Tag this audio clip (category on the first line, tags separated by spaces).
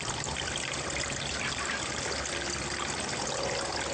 Soundscapes > Nature
Mildura soundscape wind